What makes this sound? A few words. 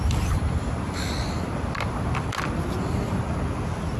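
gel blaster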